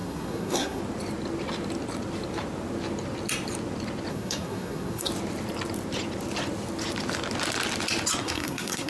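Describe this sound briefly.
A person chewing and smacking on a Kool-Aid-soaked dill pickle.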